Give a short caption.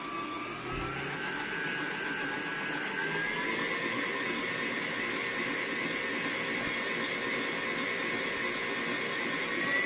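Sokany planetary-motion stand mixer running with its wire whisk beating cream.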